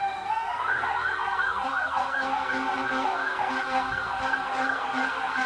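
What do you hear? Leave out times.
Several fire-truck sirens sounding together, slow rising-and-falling wails overlapping a fast warble, growing steadily louder as the trucks approach.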